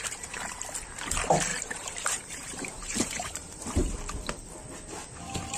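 Hands swishing and splashing napa cabbage leaves in a basin of water while washing them, in irregular splashes and trickles, louder about a second in.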